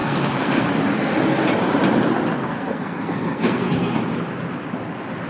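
Steady outdoor background noise with a faint low hum and a few light clicks.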